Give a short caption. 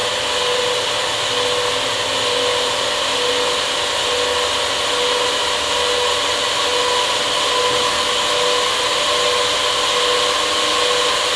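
Motor-driven rotating mounts of a fluorescent-lamp installation whirring steadily with a held hum and a whine. The sound grows slowly louder and the whine rises a little in pitch as the rotation speeds up.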